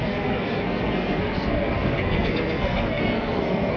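Steady outdoor background noise with a low rumble, and a few faint high ticks about two seconds in.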